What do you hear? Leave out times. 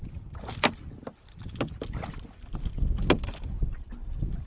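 Wind buffeting the camera's built-in microphone in an uneven low rumble, with a few sharp clicks and knocks.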